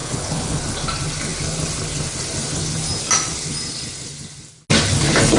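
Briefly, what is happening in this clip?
Chana dal frying in hot oil in a kadai, a faint steady sizzle.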